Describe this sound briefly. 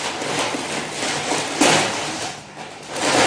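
Plastic grocery packets rustling and crinkling as they are handled, and dry grains poured from a packet into a steel tin with a pattering hiss.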